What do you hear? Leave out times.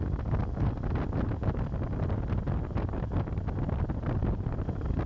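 Moto Guzzi Bellagio's air-cooled V-twin running steadily at cruising speed, largely covered by wind buffeting the microphone.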